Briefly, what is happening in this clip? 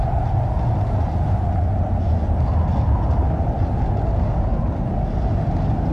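Tornado wind buffeting a surveillance camera's microphone: a loud, steady rush, with a wavering howl over a deep rumble.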